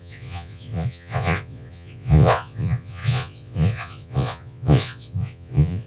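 A bare hand squeezing and mixing soft margarine, powdered sugar, eggs and oil in a plastic bowl: repeated wet squelches, roughly two a second.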